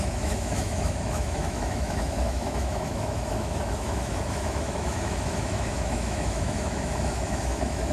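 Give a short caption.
Freight cars of a long mixed manifest train rolling past steadily: steel wheels running over the rails, with no letup.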